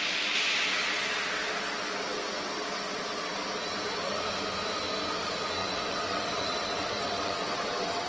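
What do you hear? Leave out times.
CNC bridge saw's large circular blade running and cutting through a slab.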